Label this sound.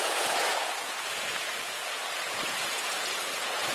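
sea waves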